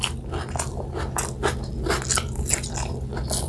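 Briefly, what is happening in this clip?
Close-up chewing, biting and wet mouth clicks of someone eating rice and fried milkfish by hand, with crunchy bites here and there.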